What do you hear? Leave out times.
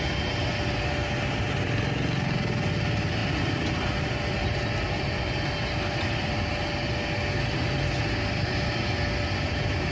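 Busy street traffic, mostly motorbikes with some cars: a steady low rumble.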